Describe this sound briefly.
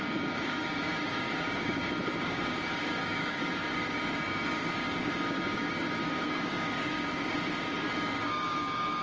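Helicopter engine and rotor noise heard from inside the cabin in steady cruising flight, a loud even drone with a steady high whine.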